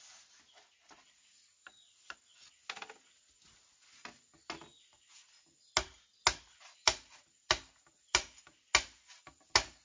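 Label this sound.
chopping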